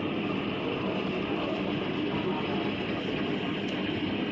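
Steady background noise of a restaurant dining room: an even, continuous rumble and hiss with no distinct events.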